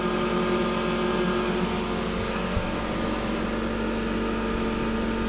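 Steady whirring hum of a small 12 V fan blowing air through a homemade mushroom-room humidifier, with several fixed tones held steady.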